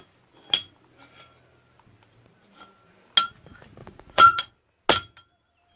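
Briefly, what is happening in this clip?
Hand hammer striking hot metal held on an anvil.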